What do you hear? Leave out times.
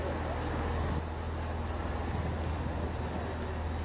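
Railway station platform ambience: a steady low rumble of trains standing and running at the platforms.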